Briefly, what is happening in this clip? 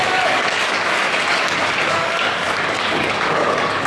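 Spectators applauding a bowler's throw, the clapping slowly dying away with a few voices mixed in.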